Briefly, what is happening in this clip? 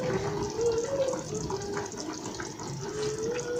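A curry simmering in an aluminium pot on a gas stove: faint bubbling and small crackles, over a faint wavering hum.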